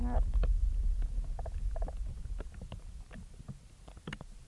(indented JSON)
{
  "title": "Mar Lodge Estate, Braemar, UK - hiding",
  "date": "2022-06-09 16:34:00",
  "latitude": "56.99",
  "longitude": "-3.55",
  "altitude": "385",
  "timezone": "Europe/London"
}